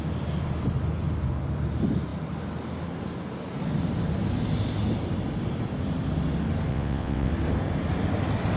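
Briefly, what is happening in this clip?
Loaded logging trucks with trailers passing one after another, their diesel engines pulling hard and stepping up through the gears.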